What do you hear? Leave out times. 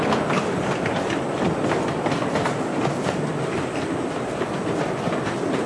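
Steam-hauled miniature railway train running along the track, heard from a passenger car: a steady rolling rumble with irregular clicks of the wheels over rail joints.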